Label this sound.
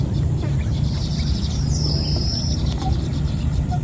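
chicken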